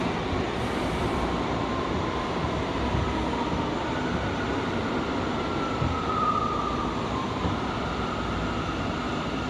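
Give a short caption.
A Bombardier R179 subway car under way on the rails.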